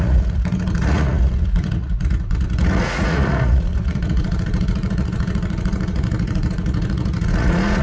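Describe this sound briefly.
Ducati Scrambler's air-cooled L-twin running through an HP Corse Hydroform short exhaust: a loud, steady idle broken by several quick throttle blips that rise and fall in pitch.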